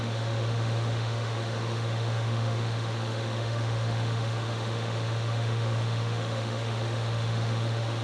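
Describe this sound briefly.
Cockpit drone of a Cessna 310's twin piston engines and propellers in flight.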